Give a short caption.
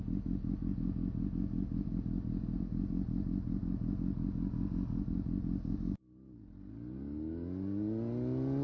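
Honda CBR600RR's inline-four engine running steadily at low revs.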